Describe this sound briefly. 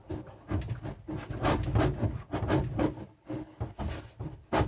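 Gloved hand pushing and rubbing against the inside of a cargo carrier's shell, which has been warmed to pop a dent out. The sounds are irregular scuffs and knocks that stop and start in short runs.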